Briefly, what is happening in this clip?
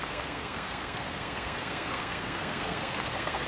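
Steady rush of water from a rocky stream tumbling over stones, with a waterfall just upstream.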